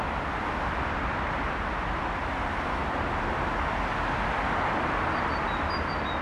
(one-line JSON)
{"title": "IJ-tunnel, Amsterdam, Nederland - Wasted Sound IJ-tunnel", "date": "2019-12-04 12:39:00", "description": "Wasted Material\n‘‘In our mind it simply still has to be useful and this is where creativity comes in. The need to create gets filled with this big pile of material with potential, if only it could be figured out what ....... The big collection of materials that ones where useful and now became useless triggers our creativity. Driven by fear of messing up the ecological system. Personally I see waste as the base where creativity can grow on.’’", "latitude": "52.38", "longitude": "4.91", "altitude": "2", "timezone": "Europe/Amsterdam"}